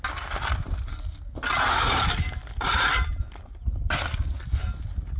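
A shovel blade scraping into loose crushed stone and scooping it, a gravelly, clinking scrape repeated about five times, loudest around one and a half and two and a half seconds in.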